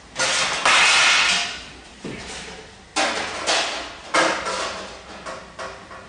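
Metal plates, trays and bowls clanking against one another as they are picked up and stacked: a string of about nine ringing knocks. The loudest comes about a second in and rings on for nearly a second.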